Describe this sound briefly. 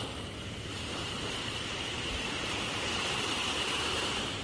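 Small waves lapping and washing up onto a sandy shore in slow swells, with wind on the microphone.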